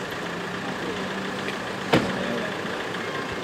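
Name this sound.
street ambience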